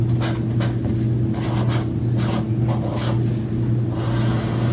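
Felt-tip marker writing on poster paper: faint scratchy strokes, a quick series of short ones and then a longer drawn stroke near the end, as a word is written out.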